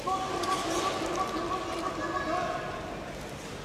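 A sumo gyoji (referee) giving his high, drawn-out chanted call to the grappling wrestlers during the bout, held for nearly three seconds.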